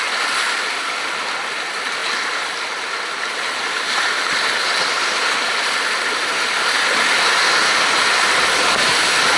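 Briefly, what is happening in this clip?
Whitewater rapid rushing steadily, heard up close from an action camera riding at water level through the rapid.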